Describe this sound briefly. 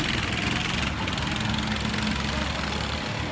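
Several rental go-karts lapping the track, their small engines droning and changing pitch as they brake and accelerate.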